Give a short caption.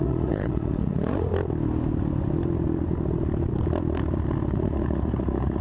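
Sport quad's engine running under throttle, recorded onboard.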